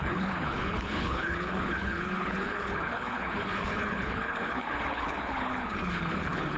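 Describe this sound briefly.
A midget race car's engine heard from the car's own cockpit at racing speed, with tyre and dirt noise.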